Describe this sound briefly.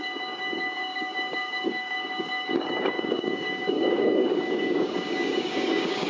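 Dutch level-crossing warning bells ringing steadily as an electric Sprinter (SNG) train approaches.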